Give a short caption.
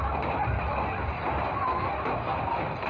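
Steady outdoor hiss of light rain with scattered drips and a few short bird calls.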